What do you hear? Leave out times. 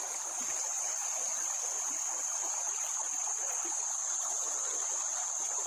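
Steady high-pitched drone of insects in an unbroken single band, over an even hiss, with a few small clicks scattered through.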